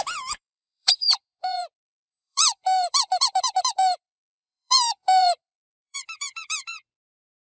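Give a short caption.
Dog squeaky toy squeezed over and over in bursts of rapid squeaks that wobble in pitch, some with a raspy hiss of air, broken by short silent gaps.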